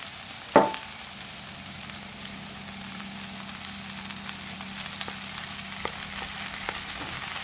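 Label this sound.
frying food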